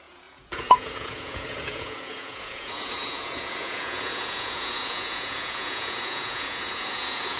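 Electric hand mixer whisking egg whites into meringue in a bowl: it starts about half a second in with a sharp clink, then runs steadily and louder from about two and a half seconds in.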